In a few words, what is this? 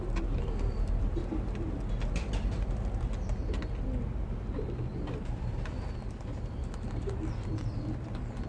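dove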